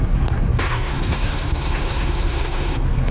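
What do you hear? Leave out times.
Outdoor backyard background: a steady low rumble with faint, scattered chirps of small birds.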